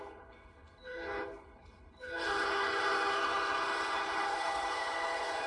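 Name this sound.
train horn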